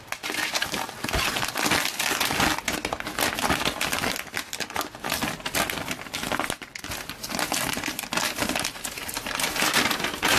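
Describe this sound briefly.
Crinkling and rustling of MRE packaging being handled: the foil-laminate meal pouch and the plastic flameless ration heater sleeve crackling in the hands.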